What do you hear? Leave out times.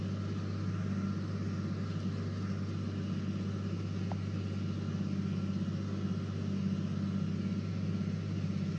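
Tractor's diesel engine running steadily under load while pulling a field cultivator, heard from inside the cab as an even, unchanging drone.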